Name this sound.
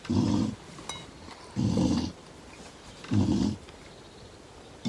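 dog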